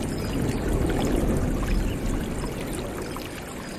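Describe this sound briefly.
Forest stream running, a steady rush of flowing water.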